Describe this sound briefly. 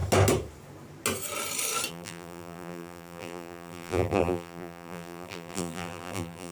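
A metal spatula clinking and scraping against a metal cooking pot as boiling rice is stirred.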